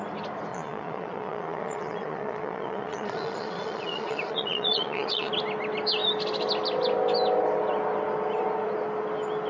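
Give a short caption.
Male orchard oriole singing.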